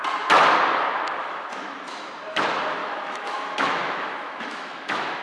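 Squash rally: the ball cracking off rackets and the court walls, a sharp hit every second or so, each followed by a long echo.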